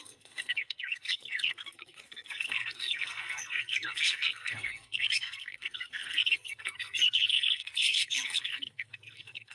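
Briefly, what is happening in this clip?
A flock of budgerigars chattering and chirping continuously in an aviary, many birds calling at once.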